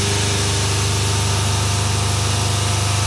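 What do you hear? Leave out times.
CNC mill's Maritool 1/2-inch hard-milling end mill cutting AR450 hardened steel plate at a reduced spindle speed. It gives a steady hum without chatter, which the machinist calls way better.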